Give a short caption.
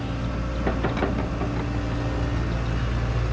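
Hydraulic excavator's diesel engine running steadily under load.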